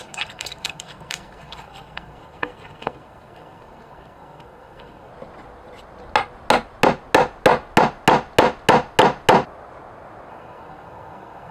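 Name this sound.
hammer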